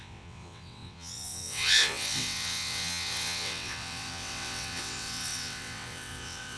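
Small electric gear motors of a hobby robot dump truck starting up with a rising whine about a second in, then whirring steadily as the truck drives.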